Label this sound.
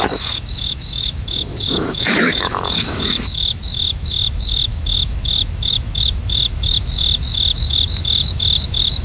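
insect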